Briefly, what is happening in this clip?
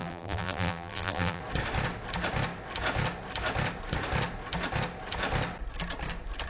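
Two small flywheel air compressors running steadily.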